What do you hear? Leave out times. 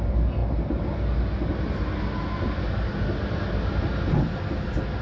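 Passenger train running at speed, heard from inside the carriage.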